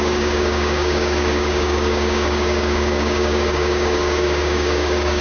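Steady background hum with faint hiss and a few held tones, unchanging throughout; no clicks or other events stand out.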